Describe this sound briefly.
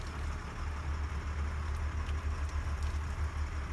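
Sportfishing boat running through rough seas in rain: a steady low engine drone with wind buffeting and rushing water and spray.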